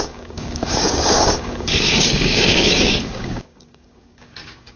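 A man slurping Pyongyang-style cold buckwheat noodles (naengmyeon): three slurps, the last the loudest and longest, ending about three and a half seconds in.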